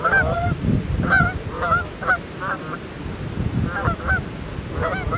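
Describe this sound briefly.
A flock of Canada geese honking as they circle and come in to land over decoys.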